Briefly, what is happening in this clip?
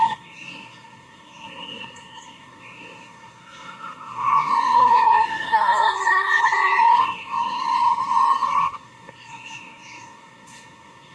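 Two gibbons calling in loud bouts of long, pure whooping notes.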